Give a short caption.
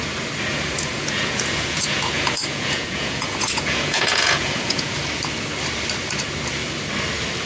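Screwdriver working the steel bolts out of a rotary compressor's pump assembly: small metallic clicks and scrapes, with a few louder metal clatters.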